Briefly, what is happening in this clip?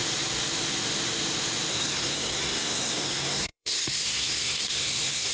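Pork belly sizzling on a hot ridged grill pan, a steady frying hiss with a few light clicks and three very short gaps.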